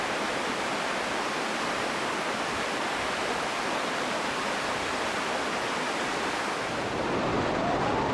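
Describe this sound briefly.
Steady rushing of water pouring over rocks into a creek pool.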